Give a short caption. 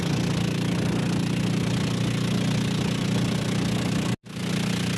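Motorized outrigger boat (bangka) engine running steadily, a loud low drone.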